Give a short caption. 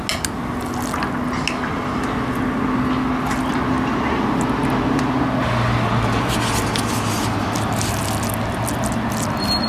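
Chopsticks and a metal spoon working kimchi and rice.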